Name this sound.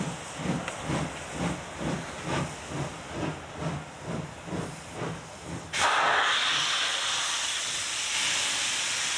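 steam locomotive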